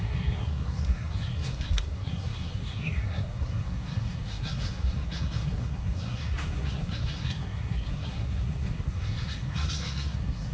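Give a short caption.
Birds chirping in short, scattered calls and little glides, over a steady low rumble, with occasional sharp clicks.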